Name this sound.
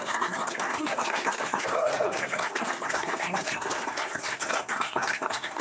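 applause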